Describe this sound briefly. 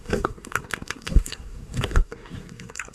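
Close-miked ASMR sounds of hands working right at a microphone with a furry windscreen: irregular crisp clicks and crackles.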